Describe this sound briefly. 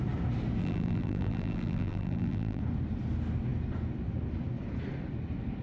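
Class 09 diesel shunter's English Electric six-cylinder engine running as it hauls coaches past, with the rumble and scattered clicks of the rolling coaches fading away.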